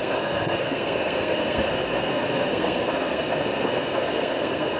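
Steady roar of ocean surf: waves breaking and whitewater foaming over the rocks. A sharp click comes about two-thirds of a second in.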